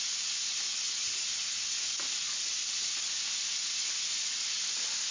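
Peppered bacon frying in butter in a frying pan, sizzling with a steady hiss.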